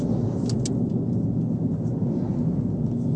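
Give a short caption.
Car driving: steady low road and engine rumble.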